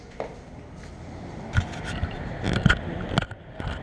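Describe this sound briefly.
A run of sharp knocks and clicks with rustling in between.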